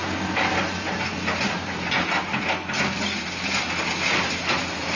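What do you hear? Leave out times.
Excavator demolishing a masonry building: its diesel engine runs steadily under irregular cracks, knocks and crashes of breaking walls and falling rubble.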